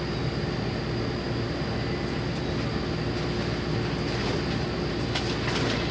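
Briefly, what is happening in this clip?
Steady mechanical hum and noise of the shop, with one held hum tone, like refrigeration or air-conditioning running.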